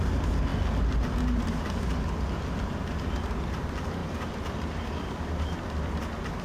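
Model trains running on the layout's track: a steady rumble of wheels and motors with a few faint clicks, loudest about half a second in as passenger cars pass close, then easing slightly.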